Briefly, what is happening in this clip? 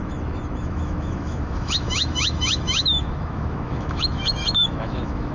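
Birds calling.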